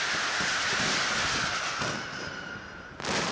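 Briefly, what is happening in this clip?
Mascletà: a dense, nonstop barrage of firecrackers and aerial bangers going off.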